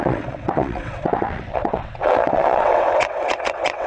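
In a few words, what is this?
paintball marker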